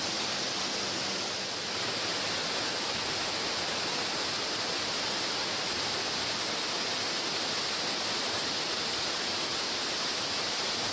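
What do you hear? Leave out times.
Waterfall in heavy, rain-swollen flow: a loud, steady rush of falling water that shifts abruptly in tone several times.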